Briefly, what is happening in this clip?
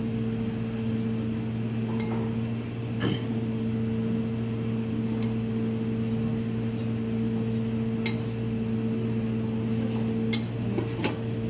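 Steady mechanical hum of kitchen equipment, even in pitch, with a few faint taps and clicks from hands working pasta dough and filling on a plastic cutting board.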